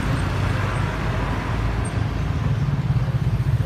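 City street traffic: cars, motorcycles and jeepneys passing with a steady low engine rumble, which grows louder again near the end.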